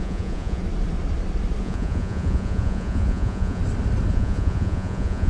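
Steady low rumble inside a vehicle's cab with the engine running.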